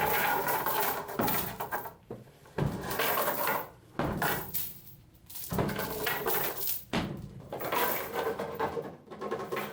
Step Bass Chain 2
For 2021 version of Christmas Carol I recorded my own version of the Marley entrance. The steps are enhanced with a piano note and the chain effect is from an actual tow chain.
carol, christmas, entrance, ghost, marley, steps